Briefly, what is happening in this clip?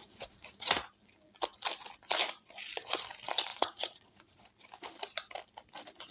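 A cardboard cigarette pack being torn apart by hand.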